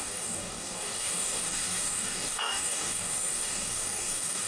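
Steady sizzle of peas and mushrooms frying in oil and spice masala in an open pressure cooker pot. A metal ladle knocks against the pot once sharply about two and a half seconds in, with a lighter tap near the start.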